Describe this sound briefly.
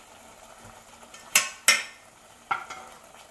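Butter chicken gravy simmering in an enamel pot with a soft, steady sizzle, broken by scattered sharp knocks and clinks as fried chicken pieces are added and the pot is worked.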